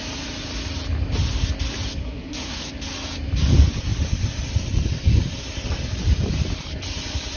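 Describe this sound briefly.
Gravity-feed paint spray gun on a compressed-air hose hissing steadily as it lays paint on a bus panel.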